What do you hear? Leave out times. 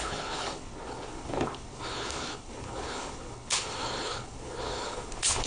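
Double H combat jump boots stomping and crushing a plastic microwave cup on a tile floor: cracking crunches and heavy boot impacts.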